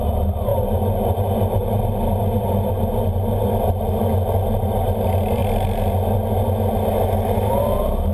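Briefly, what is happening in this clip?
Onboard vehicle engine running, with wind and road noise.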